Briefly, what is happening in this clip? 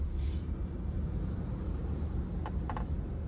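Steady low rumble of tyre and road noise from a moving car, heard from inside the cabin.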